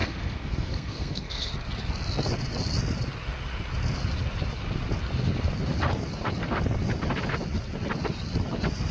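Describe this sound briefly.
Wind buffeting the microphone of a phone in a moving car, over a steady low rumble of road and engine noise.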